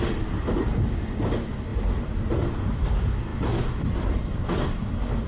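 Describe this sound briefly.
Kanto Railway diesel railcar running along the line: a continuous rumble with wheels clicking over rail joints.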